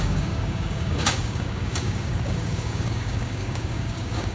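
Steady low hum of an idling truck engine, with a few sharp chops of a machete into sugarcane stalks, the strongest about a second in.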